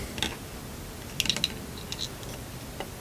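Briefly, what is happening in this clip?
A brief faint scrape.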